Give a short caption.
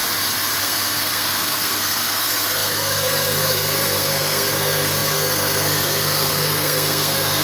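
Water rushing through a Hoover Dynamic Next washing machine during its cycle.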